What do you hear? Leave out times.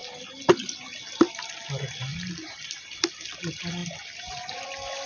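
Water pouring from a plastic pipe into a fish pond, a steady running and splashing, with a few sharp clicks of handling in the first part.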